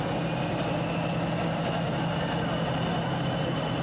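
Tatra 815 8x8 trial truck's diesel engine running steadily and loud under load as the truck works through deep mud.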